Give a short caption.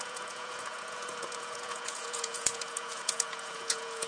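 Clear plastic contact paper crackling and rustling as hands press and smooth it down over flowers: many small sharp crackles over a steady background hum.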